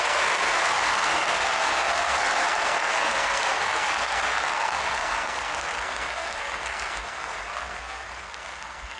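Theatre audience applauding, the applause fading out steadily.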